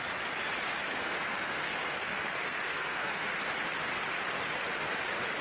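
Large crowd of spectators applauding steadily.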